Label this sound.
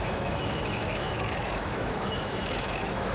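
scissors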